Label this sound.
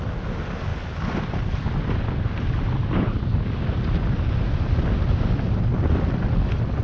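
wind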